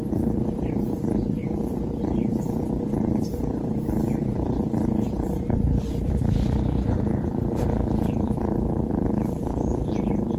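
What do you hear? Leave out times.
Seal point Ragdoll kitten purring steadily while being stroked.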